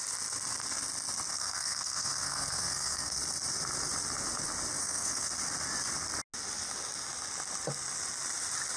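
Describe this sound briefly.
Cut okra and onion slices sizzling in hot oil in a cast-iron kadai, stirred now and then with a steel ladle.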